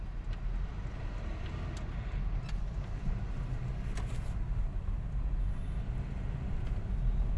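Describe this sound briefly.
Car driving, heard from inside the cabin: a steady low rumble of engine and road noise.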